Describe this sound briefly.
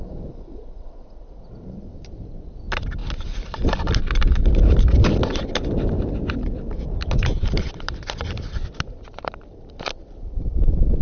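Wind buffeting the action camera's microphone while a rope jumper swings on the rope below a tall tower. The rumble swells and fades repeatedly with the swing.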